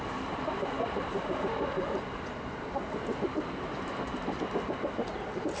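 Nagoya Cochin chickens clucking softly, a running series of short low clucks that thins out in the middle and picks up again near the end.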